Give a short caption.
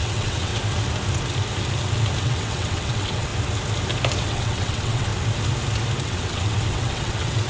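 Bacon and vegetables sizzling in a frying pan as yakisoba noodles are dropped in by hand: a steady frying hiss with a few sharp crackles and a low steady hum underneath.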